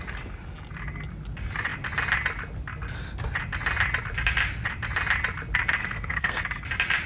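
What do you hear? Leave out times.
China cup rattling and clinking rapidly against its saucer in a trembling hand.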